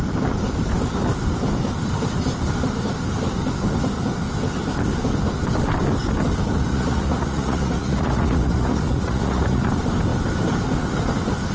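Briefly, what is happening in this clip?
Train passing close by on the adjacent track.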